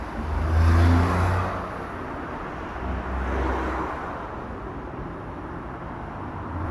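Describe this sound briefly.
Road traffic on a city street: cars passing one after another over a steady low rumble, each swelling and fading.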